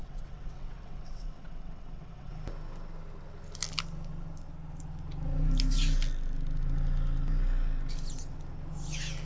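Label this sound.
object crushing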